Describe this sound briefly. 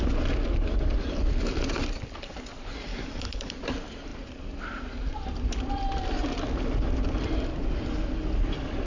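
Niner EMD 9 aluminium hardtail mountain bike ridden over dirt singletrack, heard from a camera on the bike: a steady rumble of wind and tyres on dirt, with sharp clicks and rattles of chain and frame over bumps.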